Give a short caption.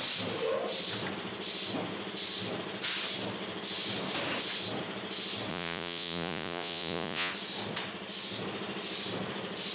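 Fully automatic six-track T-shirt bag making machine running.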